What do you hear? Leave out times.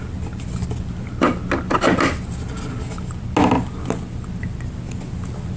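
Makeup items being handled on a table.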